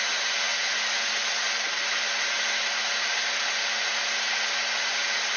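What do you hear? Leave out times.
Steady motor whir and hiss of an electric nail drill with a sanding bit filing a gel nail, over the fan of a nail dust extractor.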